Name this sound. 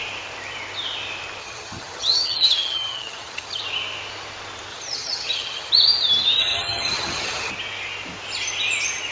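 birds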